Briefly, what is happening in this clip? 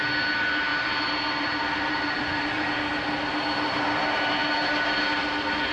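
Boeing 747-400 freighter's four turbofan jet engines running at taxi power.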